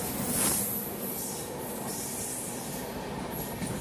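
A train passing close on the adjacent track at speed, heard from the open door of a moving train: a loud, steady rush of wheels on rails and air as the locomotive and then the coaches sweep by. It is loudest just under a second in.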